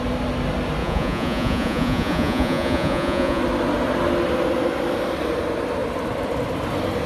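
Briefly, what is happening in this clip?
Class 91 electric locomotive passing at low speed.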